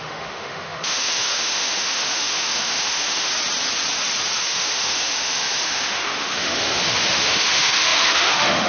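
F/A-18 Super Hornet's twin jet engines at full power for a catapult launch: a loud, steady rush of jet noise that starts abruptly about half a second in and turns deeper near the end.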